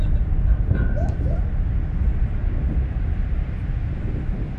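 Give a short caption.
Falcon Heavy's 27 Merlin engines rumbling on ascent, a steady low roar of rocket exhaust that slowly eases as the rocket climbs away.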